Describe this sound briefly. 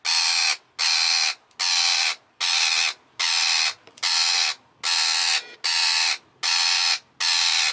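Rose-ringed parakeet screeching.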